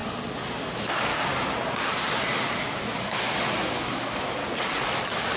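Badminton rally: about five racket strikes on a shuttlecock, roughly a second apart, starting a little over half a second in, over the steady background of a large sports hall.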